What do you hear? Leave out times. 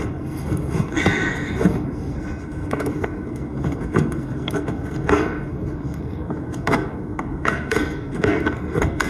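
Hand assembly of a dumbbell rack with a Phillips screwdriver: scattered clicks and knocks of the screwdriver and rack parts.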